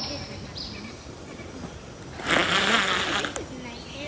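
A cast with a baitcasting reel: a hissing whir of about a second as the spool spins and line pays out, in the second half.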